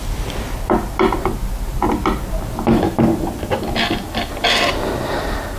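Hex key working the small screws out of a cast aluminium preamp case: a run of faint, light metal clicks and taps, with a short scraping rub about five seconds in.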